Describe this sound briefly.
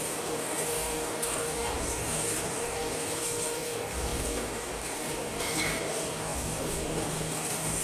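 Steady mechanical hum with a constant low tone, and a few light clicks and scrapes as a metal ladle scoops rice into foam takeaway boxes.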